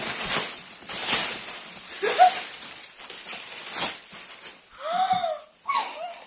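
Clear plastic air-cushion packing pillows crinkling and rustling as they are pulled out of a cardboard box. About four and a half seconds in, a girl gives one short excited vocal sound that rises and falls in pitch.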